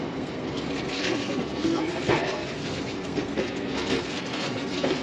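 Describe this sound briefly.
Fast-food restaurant kitchen noise: a steady hum with scattered clatter and indistinct staff voices.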